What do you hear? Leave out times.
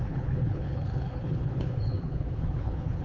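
Street traffic of a slow-moving car and motorcycle convoy: a steady low rumble of engines and road noise.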